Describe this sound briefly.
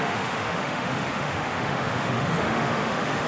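Tornado winds blowing hard: a loud, steady rushing noise of wind and rain.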